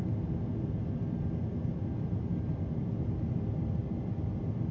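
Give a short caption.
Cabin noise of a Boeing 777-300ER climbing after takeoff: its GE90-115B turbofan engines running steadily with rushing airflow, heard from a window seat by the wing as an even low rumble with a few faint steady whining tones above it.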